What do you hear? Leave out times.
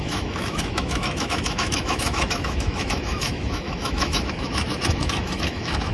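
Rapid, irregular rasping scrapes: a hand paint scraper stripping old, flaking paint from wooden clapboard siding, the paint just starting to come off.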